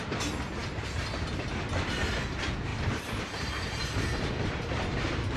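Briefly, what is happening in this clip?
Freight train tank cars rolling past, a steady rumble of steel wheels on rail with a clickety-clack of wheel clicks.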